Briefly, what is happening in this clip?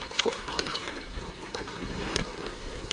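Shallow river water splashing and sloshing around wading boots at a stony edge.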